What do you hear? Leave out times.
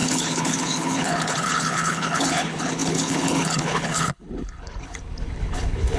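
A thin jet of water spraying onto a car engine's cover and heat shield, hissing and spattering as it rinses off dish-soap foam.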